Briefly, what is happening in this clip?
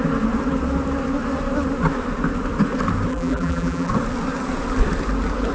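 Honeybees buzzing steadily in the air, a shaken-out colony's bees flying about the hives.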